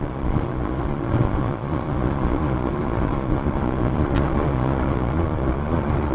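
Steady road and engine noise inside a moving car, picked up by the windshield dashcam's microphone.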